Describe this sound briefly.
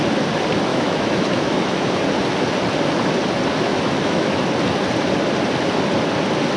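Shallow mountain river rushing over rocks, a steady wash of water noise.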